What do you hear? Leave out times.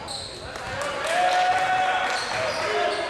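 Basketball bouncing on a hardwood gym floor during play, with the voices of players and spectators echoing in the large hall.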